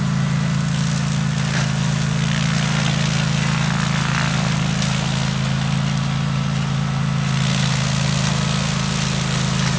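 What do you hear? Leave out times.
Kawasaki engine of a DR brush cutter running steadily at an even speed.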